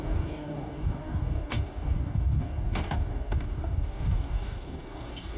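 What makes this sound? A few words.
wind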